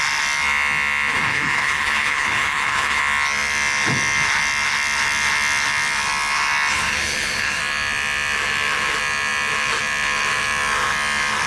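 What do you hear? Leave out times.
Electric hair clippers buzzing steadily as they shave hair from a head, the buzz starting suddenly and changing a little in tone a couple of times.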